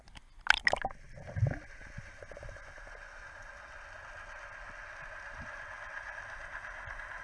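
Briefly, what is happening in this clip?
Underwater sound picked up by a diver's camera.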